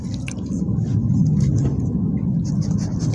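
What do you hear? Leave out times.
A dog panting close to the microphone, with rubbing and scuffing as the dog's body presses against the phone.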